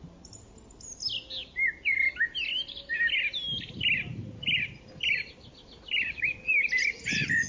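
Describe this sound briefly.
Songbirds singing: runs of quick, repeated chirps and high, fast trills, overlapping at times and coming in bursts with short lulls.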